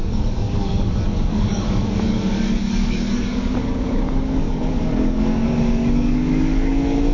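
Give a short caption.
Stock Lexus RC F's 5.0-litre V8 heard from inside the cabin while lapping a track at speed, its pitch climbing several times under hard acceleration and dropping back between pulls, over steady road noise.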